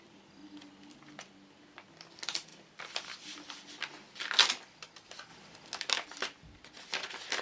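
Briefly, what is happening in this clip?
Folded sheet of paper being handled and pressed by hand: short crinkles, rustles and clicks.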